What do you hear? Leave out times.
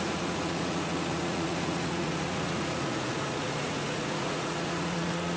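Cummins 350 kW generator set's GTA19-G2 natural gas engine running steadily, a loud even hum that holds one pitch with little change, heard with the enclosure doors open.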